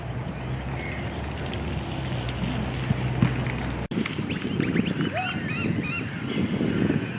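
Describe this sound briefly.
Bicycle ridden over a dirt track, its tyres rolling on the gravelly surface.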